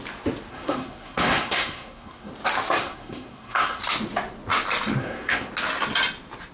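Irregular crunching and clattering of scattered debris in a wrecked kitchen, with a few clinks like crockery, heaviest about a second in and again around the middle.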